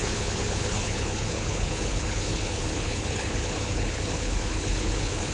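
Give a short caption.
Heavy vehicle engine running with a steady low rumble as a multi-axle trailer carrying a bridge girder moves slowly.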